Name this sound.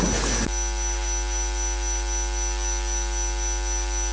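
mains hum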